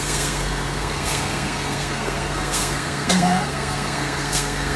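Hands handling a leather tote bag, with scattered faint light clicks and rustles from the leather and its metal zipper pocket, over a steady low background hum. A brief murmur of a voice comes about halfway through.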